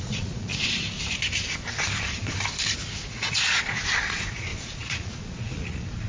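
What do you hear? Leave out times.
Pages of a sticker book being flipped and pressed flat by hand: stiff sticker sheets rustling and flicking in short, scattered bursts.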